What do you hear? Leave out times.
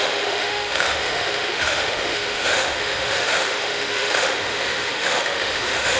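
Electric hand mixer running steadily with its beaters whipping cream in a glass bowl.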